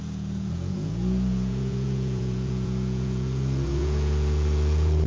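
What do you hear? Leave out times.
Audi Sport quattro's turbocharged 20-valve five-cylinder engine, freshly built and on its first run, idling steadily.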